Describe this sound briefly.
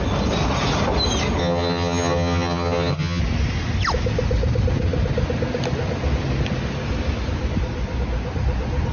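City street noise: passing traffic and a steady low rumble.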